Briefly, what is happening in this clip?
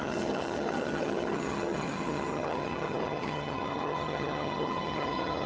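New York City Subway trains on an elevated steel line: a steady rumble and rattle of wheels on rail.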